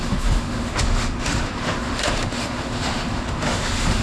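Foam bed cushions being lifted and shifted on a wooden slatted bed frame: rustling handling noise with a few light knocks against the wood.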